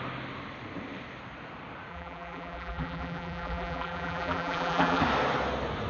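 Road traffic passing close by: one vehicle swishes past at the start and a louder one about five seconds in, tyre and engine noise swelling and fading over a steady traffic hum.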